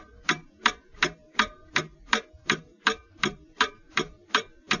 Old Clock Pendulum
This is the sound of an old clock and it's pendulum swinging back and forth. Recorded with a Sound Devices MixPre 3ll in stereo with a pair of Audio Technica AT943 microphones.